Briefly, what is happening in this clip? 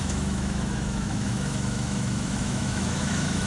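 CF Moto X10 ATV's V-twin engine running while riding, its revs rising and falling in steps with the throttle.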